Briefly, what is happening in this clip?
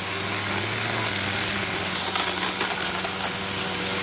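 Bissell Helix upright vacuum running on carpet, its motor humming steadily while debris crackles and crunches up through the brush roll.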